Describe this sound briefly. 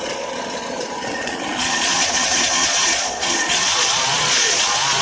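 Brand-new 58cc two-stroke chainsaw running.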